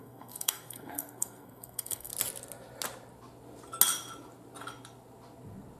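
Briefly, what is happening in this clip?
Boiled blue crab shells cracking and snapping as they are picked apart by hand: a string of sharp crackles and clicks.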